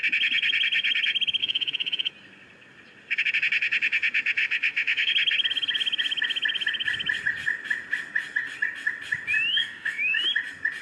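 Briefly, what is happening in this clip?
High-pitched animal calls. A soft rapid clicking trill comes first.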